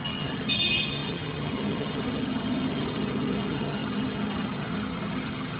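Steady low motor hum with a slightly wavering pitch, and a brief high-pitched squeal just under a second in.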